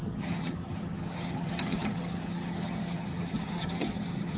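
A steady low hum over a rumble, with a few faint clicks.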